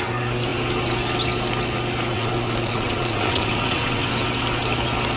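Small electric motor of a toy concrete mixer switched on, running with a steady hum as it turns the drum. A grainy hiss with small clicks comes from the dry cement and sand mix tumbling inside.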